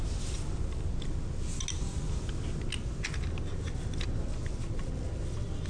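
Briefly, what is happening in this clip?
Scattered small clicks and taps from handling a handheld camera stick while its battery is swapped, over a steady low rumble of city street background.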